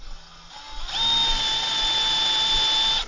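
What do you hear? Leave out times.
Cordless drill boring a hole through a wooden block.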